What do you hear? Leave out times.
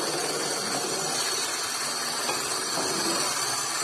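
Electric hand blender with a whisk attachment running steadily at one speed, whipping eggs, milk and hot water into foam in a plastic bowl. Its motor gives an even whirr with a steady high whine.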